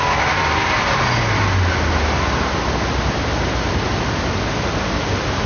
Lough gur, Co. Limerick, Ireland - Wedge tomb
This type of tomb is from the late Neolithic to Early Bronze Age, 2500 - 2000 BCE. Today, there was an awful lot of noise from a strimmer in the nearby garden. You can hear the crows protest against the motor noise.